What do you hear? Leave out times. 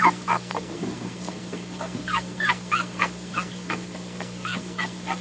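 Young dachshund puppies squeaking and whimpering.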